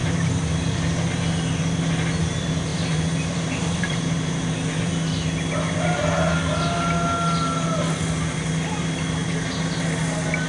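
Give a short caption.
Outdoor background sound: a steady low hum with scattered faint bird calls.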